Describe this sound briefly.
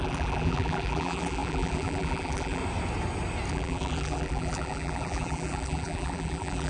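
Siemens SC44 Charger diesel locomotive running close by, its Cummins QSK95 engine giving a steady low drone.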